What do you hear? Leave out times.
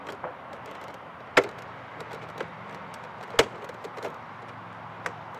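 Square PVC balusters snap-locking into the routed holes of a PVC top rail.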